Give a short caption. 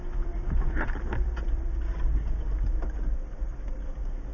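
2015 Jeep Wrangler Unlimited Rubicon's 3.6-litre V6 running at low revs as it crawls a rutted dirt trail, a heavy steady rumble heard from inside the cab.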